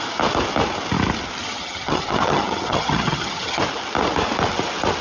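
Fireworks going off in a rapid, irregular run of sharp bangs and cracks, coming in clusters.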